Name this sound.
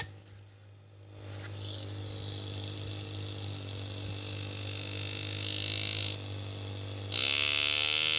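engraving handpiece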